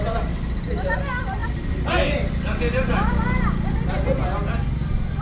Seafood selling
Binaural recordings
Sony PCM D100+ Soundman OKM II